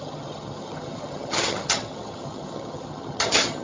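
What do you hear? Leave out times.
Breakfast-table handling sounds.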